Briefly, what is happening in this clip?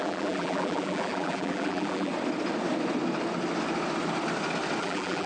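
Roll-forming machine for frameless arched hangars running, drawing a galvanized steel channel profile through its rollers and crimping it into a curved, corrugated arch panel.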